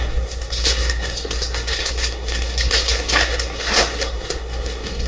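Foil wrapper of a hockey card pack crinkling and crackling as it is opened and handled, with irregular clicks and rustles.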